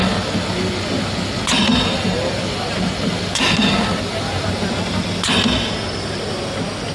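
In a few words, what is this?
diaphragm pump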